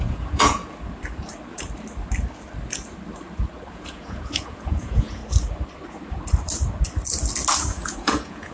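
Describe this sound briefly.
Phuchka (pani puri) being eaten: crisp hollow puri shells cracked open with the fingers and chewed, giving irregular crunches, clicks and wet squishes, with a few louder crackling crunches.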